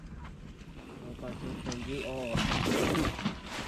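A person's drawn-out, wavering yell, followed by a loud rushing noise lasting about a second, then the sound cuts off suddenly.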